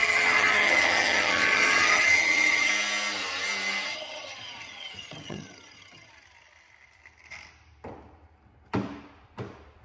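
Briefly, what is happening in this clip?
Cordless angle grinder cutting through a snowmobile's plastic snow flap, its motor whining in three long runs with quieter gaps between.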